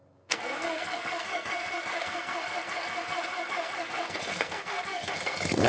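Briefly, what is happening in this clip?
Pro Formula Mazda's two-rotor 13B Renesis rotary engine being started.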